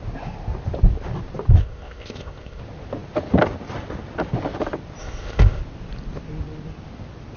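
Irregular knocks and thumps on a boat's deck and hull as someone kneels at the bow, with light sloshing of water as a bass is held in the lake and let go; the sharpest knocks come about a second in, just under two seconds in and just over five seconds in.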